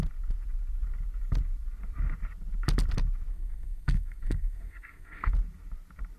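Downhill mountain bike ridden over a rough dirt and gravel trail, picked up by a helmet-mounted camera: heavy low rumble of wind and rolling tyres, with repeated knocks and rattles from the bike over bumps. The knocks thin out near the end.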